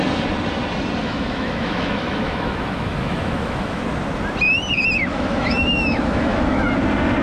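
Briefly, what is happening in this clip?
An air-show aircraft flying past fast and low.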